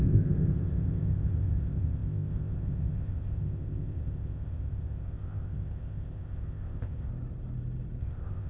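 Yamaha MT-07's parallel-twin engine running at fairly steady revs while riding.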